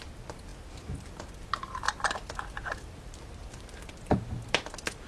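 Wood campfire crackling, with sharp irregular pops and ticks. A brief, denser scratchy noise comes about one and a half seconds in, and a few louder pops come near the end.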